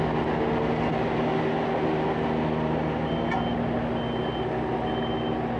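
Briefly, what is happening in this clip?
Heavy construction equipment engine running steadily.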